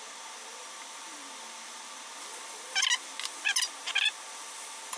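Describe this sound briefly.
Light clicks and rattles of wires and small soldering parts being handled on a tabletop.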